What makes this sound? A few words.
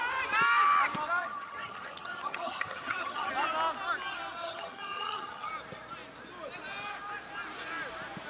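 football match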